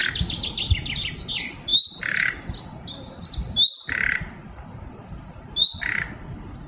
Dessau-Roßlau, Deutschland - Oberluch Roßlau, Natur, Vogelstimmen
temporäres Überflutungsgebiet der Elbaue bei Roßlau, ehemaliges militärisches Versuchsgelände, weite Wiesenflächen mit Gehölzbestand und Hecken, Vogelstimmen u.a. mit Kohlmeise